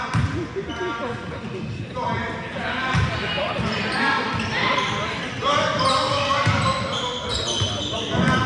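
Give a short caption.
A basketball game in a gym: a ball dribbled on the hardwood court, sneakers squeaking in short high chirps, and players' and spectators' voices, all echoing in the large hall.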